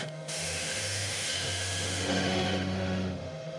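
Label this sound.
wood lathe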